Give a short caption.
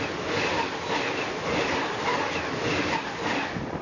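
A train passing at speed through a station.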